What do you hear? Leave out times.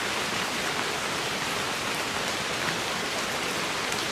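Steady rain falling on forest foliage: an even hiss with faint ticks of single drops through it.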